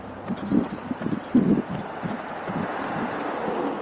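A runner's footsteps thudding in a rough rhythm while wind buffets an action camera's microphone, the wind noise building in the second half.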